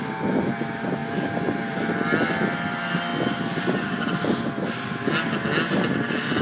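Snowmobile engine running with a steady drone, its pitch rising a little about two and a half seconds in, with a few crackles near the end.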